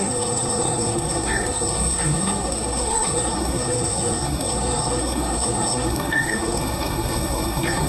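Crickets chirping in a continuous pulsing trill over a low steady hum.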